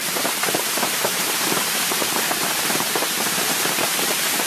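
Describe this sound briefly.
Heavy hailstorm: hailstones and rain pelting the street, parked cars and trees in a dense, continuous crackle of small impacts.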